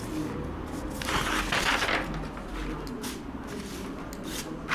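Sheets of paper on a clipboard being turned and handled: several short rustles, with one sharper crackle of paper about a third of the way in.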